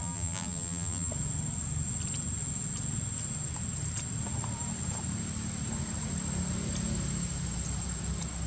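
Outdoor ambience: a steady high-pitched insect drone that holds one pitch throughout, over a continuous low rumble, with a few faint clicks.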